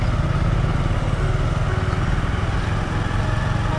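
Bajaj Avenger 220's single-cylinder engine running steadily at low speed, heard from the rider's seat as the motorcycle rolls along.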